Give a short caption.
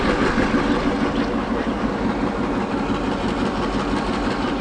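Heritage diesel locomotives led by NSW 42 class 4201 hauling a passing train.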